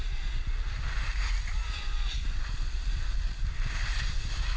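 Wind buffeting the microphone with a steady low rumble, over the hiss and scrape of sliding downhill on packed snow, which swells twice as the riders carve.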